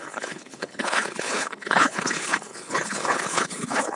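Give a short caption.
Footsteps crunching on packed snow: a run of irregular, soft crunches and scrapes.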